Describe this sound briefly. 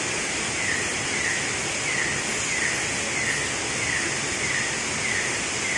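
Night jungle ambience: a steady hiss of insects and surroundings.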